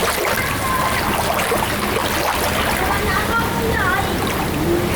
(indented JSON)
{
  "title": "海子口漁港, Hsiao Liouciou Island - Waves and tides",
  "date": "2014-11-01 14:04:00",
  "description": "Waves and tides\nZoom H2n MS +XY",
  "latitude": "22.32",
  "longitude": "120.36",
  "altitude": "8",
  "timezone": "Asia/Taipei"
}